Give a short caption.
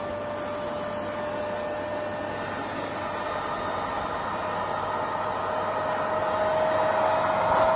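Electrolux handheld vacuum cleaner's motor running with a steady whine while the hose nozzle sucks up sawdust.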